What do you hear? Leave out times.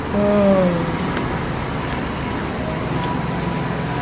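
Steady background noise.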